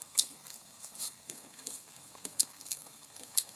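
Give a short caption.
Close-up eating sounds.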